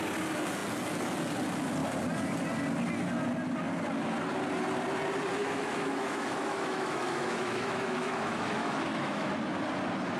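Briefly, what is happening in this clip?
A field of late model stock car V8 engines running together as the cars circle the oval.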